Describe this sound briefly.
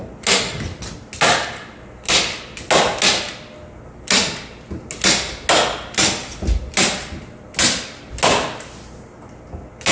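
Hand staple guns snapping staples into the wooden edges of a frame to fasten a sheet of hanji paper, two tools working at once.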